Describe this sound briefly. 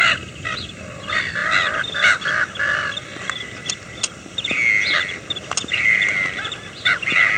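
A flock of gulls calling.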